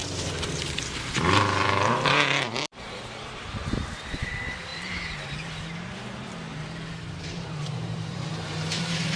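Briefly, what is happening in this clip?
Subaru Impreza WRX rally car's turbocharged flat-four engine revving hard as it passes on gravel, its pitch rising and falling with throttle and gear changes.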